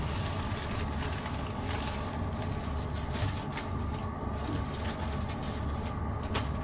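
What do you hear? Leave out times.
Moving passenger train heard from inside the carriage: a steady low rumble of the wheels running on the track.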